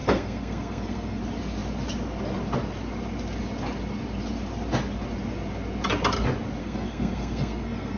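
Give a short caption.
Scattered short knocks and clinks of kitchen utensils and cookware during food prep at the stove, over a steady low hum.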